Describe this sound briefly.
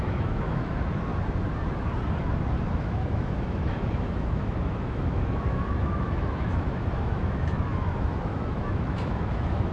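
Steady midtown Manhattan traffic rumble heard from high above the street, with faint, distant children's voices from a schoolyard drifting in and out.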